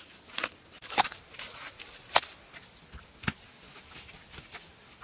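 Digging into dry, hard-packed earth: irregular sharp knocks and scrapes, a few seconds apart, with the rustle of dry grass and soil.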